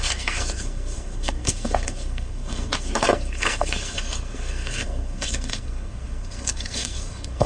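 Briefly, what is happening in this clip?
Cardstock being handled and folded along its score lines, with a bone folder rubbing and pressing the creases flat: scattered papery rustles and sharp crackles.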